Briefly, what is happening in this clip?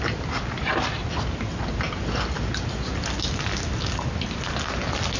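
A person chewing food close to the microphone, many short wet clicks and crackles, with chopsticks stirring bibimbap in a glass bowl.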